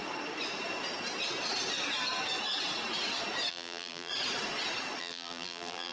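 Rapid high-pitched squeaky animal calls, several a second, starting about a second in, over a steady high whine.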